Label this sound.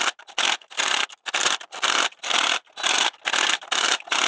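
impact driver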